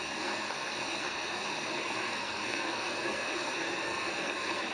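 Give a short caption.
Jet ski running at speed, a steady mix of engine and jet-pump noise with rushing water spray and wind, alongside a centre-console boat under way.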